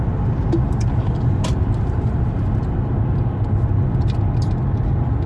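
Steady low rumble of a car's engine and road noise heard inside the cabin while driving, with a few faint light clicks.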